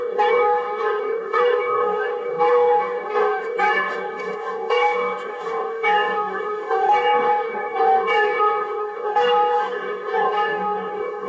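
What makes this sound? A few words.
church bell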